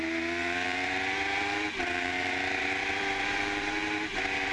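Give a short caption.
Superbike engine heard from an onboard camera over heavy wind noise.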